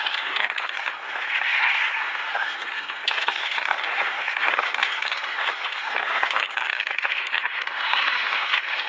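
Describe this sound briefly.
Choppy sea splashing and hissing against a small wooden outrigger boat, with many small crackles and knocks throughout.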